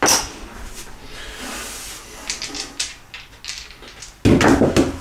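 Casino chips clicking faintly as bets are set on the felt, then about four and a half seconds in a pair of dice thrown down a craps table, a quick cluster of knocks as they tumble and strike the rail.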